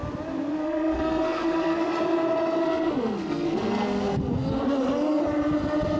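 Twin brushless electric motors of a large RC speedboat running at speed: a steady high whine that drops in pitch about three seconds in and climbs back up over the next second.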